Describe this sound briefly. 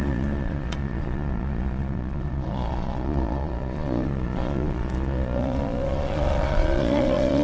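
Porsche Cayman GT4's flat-six engine heard from inside the cabin while lapping a circuit.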